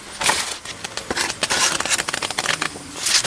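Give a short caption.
Paper rustling as book pages are handled.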